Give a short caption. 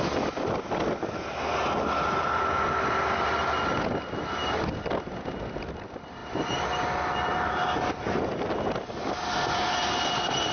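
Tractor pulling a rotary bed-forming machine through soil.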